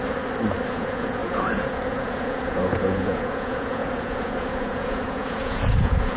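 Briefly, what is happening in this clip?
A colony of honey bees buzzing steadily from an open hive, with a few short knocks.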